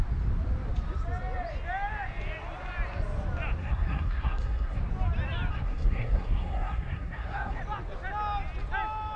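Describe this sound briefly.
Footballers and onlookers shouting calls at a distance, over a steady low rumble of wind on the microphone.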